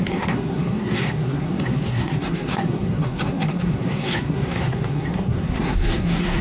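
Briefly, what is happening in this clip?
A cleaning wipe being rubbed and worked by hand over a plastic computer mouse.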